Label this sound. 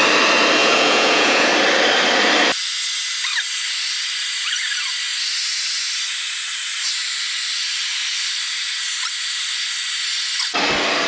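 hair dryer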